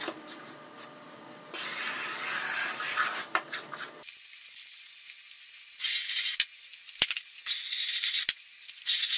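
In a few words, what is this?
spray can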